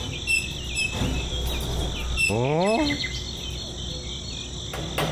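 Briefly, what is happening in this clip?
Crickets chirping steadily, with birds calling over them.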